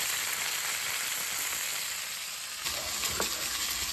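Fish head frying in hot oil in a pan: a steady sizzle. About three seconds in, a single sharp knock sounds over it.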